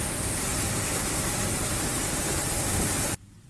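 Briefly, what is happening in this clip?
Deutz-Fahr 4075 HTS combine harvester running at close range while harvesting barley: a loud, steady engine drone under a dense rush of threshing noise.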